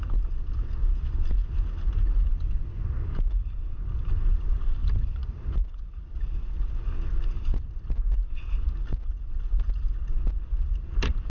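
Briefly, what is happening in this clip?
Mountain bike ridden fast down a dry dirt trail, heard through a GoPro: steady wind rumble on the microphone and tyre noise, with frequent knocks and rattles from the bike over bumps.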